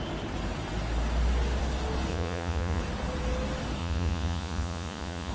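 Hot air gun of a Quick 712 rework station blowing steadily onto a chip on a phone motherboard, heating its solder to desolder and lift off the IC: a steady rush of air with a low rumble underneath.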